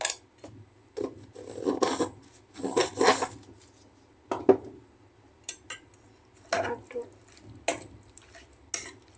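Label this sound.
spoon and bowl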